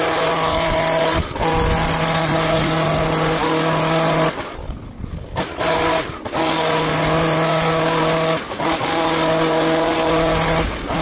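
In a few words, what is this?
hedge trimmer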